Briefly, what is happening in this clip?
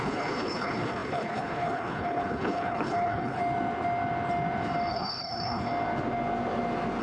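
KiHa 75 diesel railcar rolling slowly past at close range and pulling away, wheels running on the rails.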